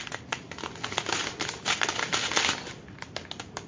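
Small clear plastic bags of diamond-painting resin drills crinkling as they are unrolled and handled: a quick run of fine crackles that thins out near the end.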